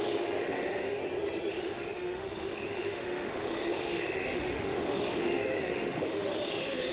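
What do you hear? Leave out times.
Double-stack intermodal freight train rolling past, its well cars rumbling and rattling steadily over the rails.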